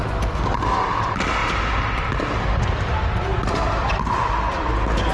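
Pickleball paddles hitting a hard plastic ball in a rally, a run of sharp pocks roughly one a second, with background voices.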